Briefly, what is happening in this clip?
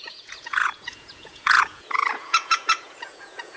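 Moorhen calling.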